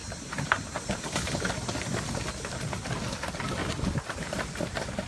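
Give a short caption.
Golf cart driving along a leaf-strewn cart path: a steady low rumble with many small clicks and rattles.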